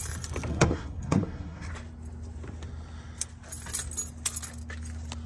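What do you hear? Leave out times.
Keys jangling with scattered clicks and knocks of handling.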